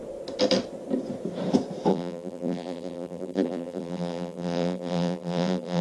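Aluminium bed carriage on V-groove mini wheels being worked by hand on 2020 aluminium extrusion rails. A few sharp clicks come in the first half. After that a rubbing roll pulses about three times a second as the bed is pushed back and forth along the rails to test the wheel adjustment.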